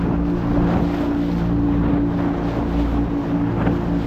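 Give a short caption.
Motorboat engine running steadily at an even pitch, with water rushing past the hull and wind buffeting the microphone.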